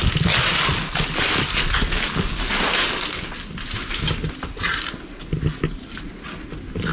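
Footsteps on dry dirt and debris: a run of irregular scuffing steps, louder at first and fainter after about halfway.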